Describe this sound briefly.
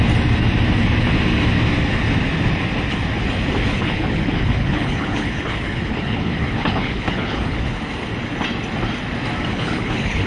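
Class 56 diesel-electric locomotive 56303 running just ahead of the carriage, its Ruston-Paxman 16-cylinder engine a heavy rumble along with the carriage wheels on the track.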